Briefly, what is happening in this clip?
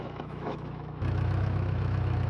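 A few sharp wooden knocks.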